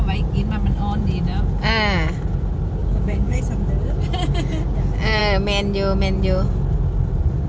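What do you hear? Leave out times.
Steady low rumble of a car's road and engine noise heard from inside the cabin while driving, with voices talking briefly over it a few times.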